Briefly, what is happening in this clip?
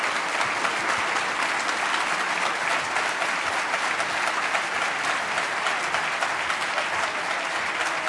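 Large audience applauding steadily, a dense even clapping that holds at one level.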